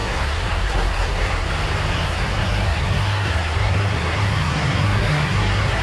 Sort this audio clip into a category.
Soundscapes > Nature